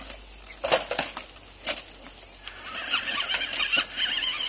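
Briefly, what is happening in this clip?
Traxxas Rustler XL-5 RC truck driving over gravel and stony ground: its brushed electric motor and gears whine in surges as the throttle comes and goes, and the tyres crackle over loose stones.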